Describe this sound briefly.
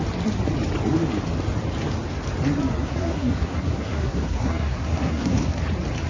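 Steady rain, an even hiss that goes on unbroken.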